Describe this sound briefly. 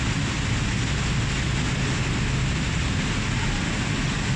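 Rain falling in a steady hiss, with a low rumble underneath.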